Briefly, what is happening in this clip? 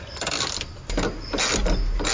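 Ratchet wrench clicking in several short, irregular bursts as it works the fastener holding the control lever on a skid steer's hydraulic pump.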